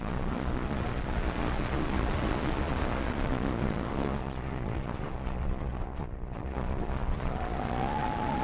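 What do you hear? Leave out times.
Wind rushing over the microphone and the rumble of the Nitro roller coaster train during the ride. Riders scream several times.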